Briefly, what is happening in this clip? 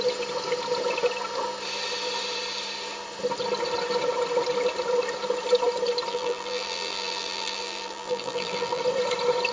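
Underwater recording.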